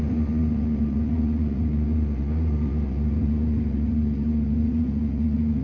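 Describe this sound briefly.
Mobile harbour crane's diesel power unit running with a steady low drone while it holds a suspended load.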